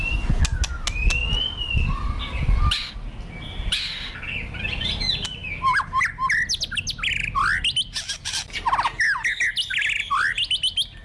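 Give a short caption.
White-rumped shama (murai batu) giving harsh, fast rattling churrs mixed with sharp, rapid whistled notes that rise and fall: the aggressive 'kretekan' and 'tembakan' calls of an agitated fighting male.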